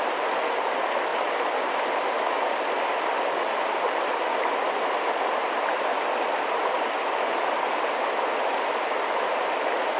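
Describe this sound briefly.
Mountain stream rushing over rocks: a steady, unbroken rush of water.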